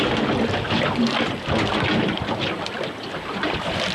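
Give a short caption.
Wind on the microphone and water sloshing against the hull of a small fishing boat, with scattered knocks.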